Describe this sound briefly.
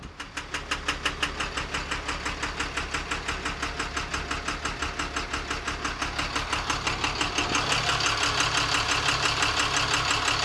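Tata Signa 4923.S truck's diesel engine running at idle with a rapid, even knocking: the abnormal engine noise being tracked down.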